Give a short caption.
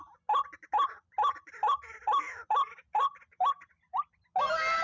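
White-breasted waterhen calling.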